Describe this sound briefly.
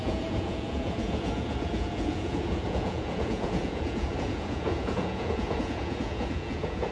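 Ex-JR East 205-series electric commuter train pulling out of a station and accelerating.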